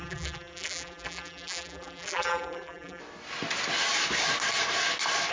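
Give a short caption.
Strap band clamp being pulled around a chair back and cranked tight with its ratchet to draw glued joints together: scattered sharp clicks.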